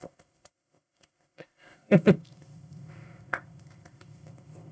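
A few light clicks and taps of a card in a plastic top loader being handled and set upright in a stand, two clicks close together a little over two seconds in. A low steady hum starts at about the same time.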